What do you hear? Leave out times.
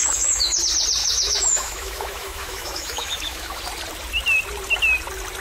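Forest birds chirping, with bursts of fast high trills and short repeated calls.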